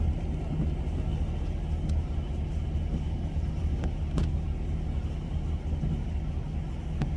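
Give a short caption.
Fire engine's diesel engine running steadily with a low rumble as the truck pulls out of the station bay.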